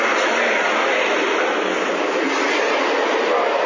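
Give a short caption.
Steady, loud machinery noise of a postal parcel-sorting warehouse, with two people talking over it.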